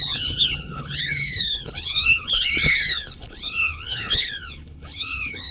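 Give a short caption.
Several very young kittens mewing for help without a break, with shrill, high-pitched cries.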